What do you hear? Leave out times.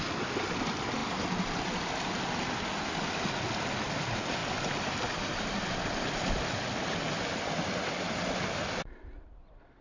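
Creek water rushing steadily.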